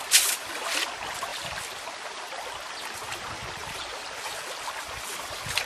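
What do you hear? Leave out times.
Shallow water sloshing and splashing as a wet cast net is handled and gathered by hand, over a steady hiss of running water.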